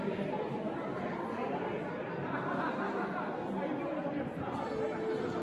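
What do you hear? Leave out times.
Many people chatting at once in a large hall, a steady hubbub of overlapping voices.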